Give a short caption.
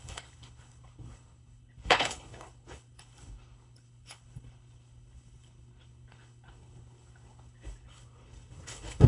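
Scattered knocks and handling noises of hand tools on a plywood panel.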